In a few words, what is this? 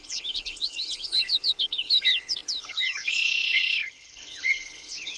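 songbird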